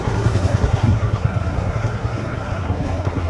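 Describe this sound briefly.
Motorbike and small pickup truck engines running close by, a steady low rumble.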